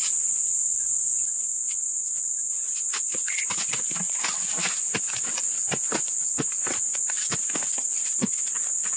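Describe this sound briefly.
Steady high-pitched drone of insects, crickets or cicadas.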